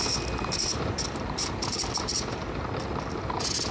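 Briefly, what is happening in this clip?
Hitec HS-422 analog RC servo whirring in short gear-driven bursts as its arm is driven to new positions, with a few sharp clicks from the tester's rotary knobs. A faint steady high whine comes and goes.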